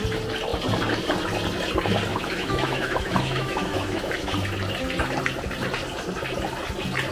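Oxtail kare-kare in thick peanut sauce simmering in a large wok, bubbling with many small pops.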